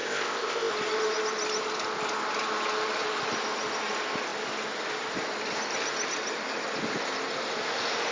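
Steady outdoor buzz and hiss of insects, even throughout, with a faint steady hum in the first half.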